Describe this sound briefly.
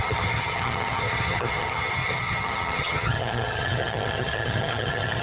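Electric stand mixer running steadily, beating batter.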